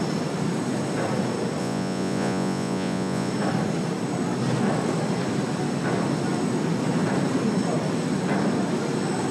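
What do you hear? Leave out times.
PP woven-bag tape extrusion line running steadily, its motors and rollers giving an even mechanical noise with a thin, steady high-pitched whine on top.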